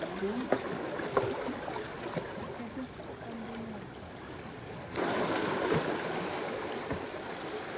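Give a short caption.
Outdoor wind and sea noise by a rocky shoreline, a steady rushing wash.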